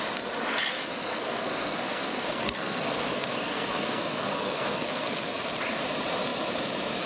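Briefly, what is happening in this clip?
Handheld butane kitchen torch burning with a steady hiss as its flame sears beef nigiri on a metal tray.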